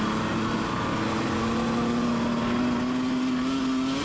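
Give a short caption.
Dirt bike engine running steadily while riding.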